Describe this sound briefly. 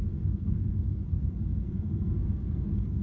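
Steady low rumble inside the cabin of a Boeing 777-300ER on approach, from its GE90 engines and the air rushing past the fuselage, heard at a window seat over the wing. A faint steady hum sits above the rumble.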